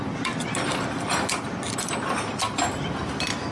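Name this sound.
metal tool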